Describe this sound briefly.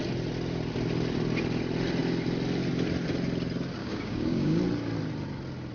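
Motor vehicle engine running steadily.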